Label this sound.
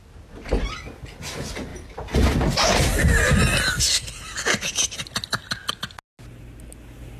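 cat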